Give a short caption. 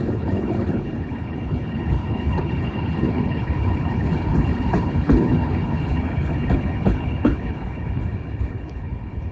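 Train rolling past on the rails, a steady rumble with squealing wheels.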